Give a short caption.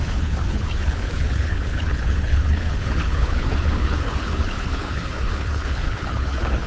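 Steady rain falling, with a low rumble underneath throughout.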